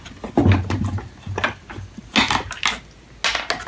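Hand screwdriver turning out a screw deep in a plastic vacuum-cleaner housing: scattered small clicks and knocks of the tool and the plastic parts being handled, a few of them louder.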